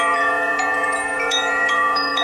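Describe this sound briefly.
Chimes ringing: many overlapping bell-like tones struck at uneven moments, each ringing on.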